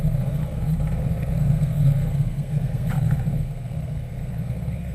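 Sport-fishing boat's engines running with a steady low rumble.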